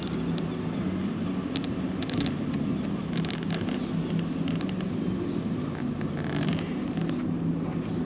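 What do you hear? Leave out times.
City street ambience: steady traffic noise under a low, constant hum, with a few faint clicks and knocks.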